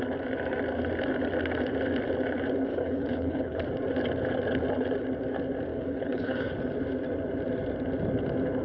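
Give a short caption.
Steady road and wind noise from a camera riding on a moving bicycle.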